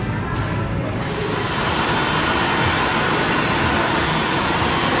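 Handheld hair dryer blowing, a steady, even rush of air that comes up about a second in and holds.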